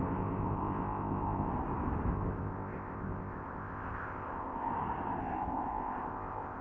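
Steady road traffic noise from cars on a multi-lane city road, swelling as a car passes about four and a half to five and a half seconds in.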